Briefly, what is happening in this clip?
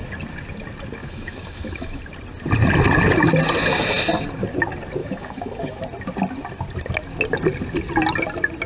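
Scuba diver breathing through a regulator underwater.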